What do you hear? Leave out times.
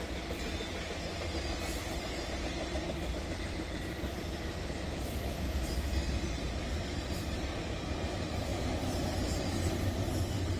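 Norfolk Southern freight train rolling past: a steady rumble of cars with the repeated clicking of wheels over the rails.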